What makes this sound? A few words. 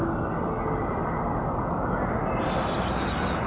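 background rumble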